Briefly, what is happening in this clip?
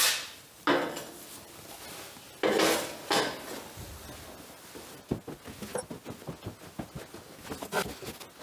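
Steel offcuts and profile pieces being set down and pushed onto sheet-steel shelves: irregular metallic clanks and clinks, some ringing briefly.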